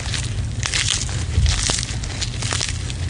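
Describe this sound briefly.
Giraffe stripping leaves and twigs from tree branches and chewing them: an irregular run of soft tearing, crackling and rustling.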